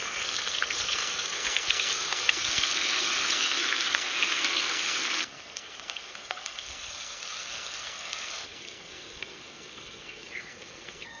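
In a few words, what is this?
deep frying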